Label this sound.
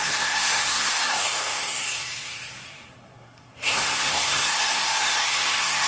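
electric drill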